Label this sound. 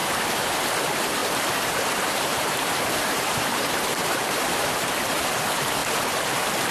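stream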